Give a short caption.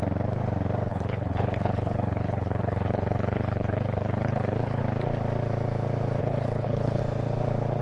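Kawasaki Versys 650's parallel-twin engine running steadily at cruising speed on a gravel road, heard from the rider's own camera.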